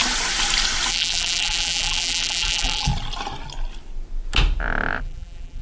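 Bathroom sink tap running, water splashing into the basin, then shut off about two and a half seconds in. A sharp click follows a second and a half later, then a brief high tone.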